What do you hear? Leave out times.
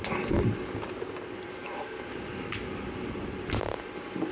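A few scattered, sharp plastic clicks and taps as a cap is pressed onto the top of a plastic valve-position indicator by hand, over a faint steady hum.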